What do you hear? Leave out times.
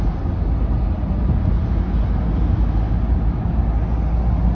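Steady low rumble of road and engine noise inside a car's cabin at freeway speed.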